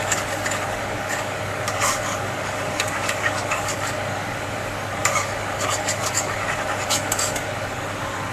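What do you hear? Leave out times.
A wooden spatula and a metal spoon scraping and clicking against a non-stick wok as oyster sauce is stirred into hot water, with scattered light knocks over a steady low hum.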